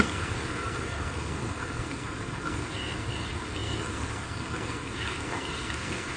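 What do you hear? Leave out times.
Birds chirping faintly in short, repeated high notes over a steady low background hiss.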